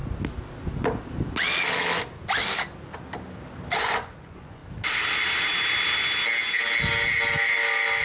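Power drill run in three short bursts, each spinning up in pitch. Then it runs steadily for the last few seconds.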